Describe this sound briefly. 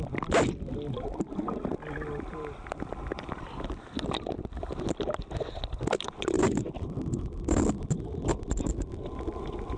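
Muffled sound of seawater heard through a camera held under the surface: a steady low churning rush with gurgling.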